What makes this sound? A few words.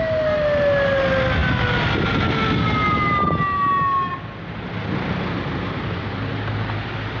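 siren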